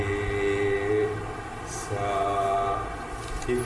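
A man singing Indian sargam syllables, unaccompanied voice holding each note at a steady pitch: two long held notes with a short break between.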